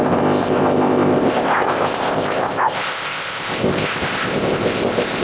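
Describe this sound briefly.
Wind rushing over a moving microphone on a ski slope, mixed with the hiss of snow sliding under board and ski edges.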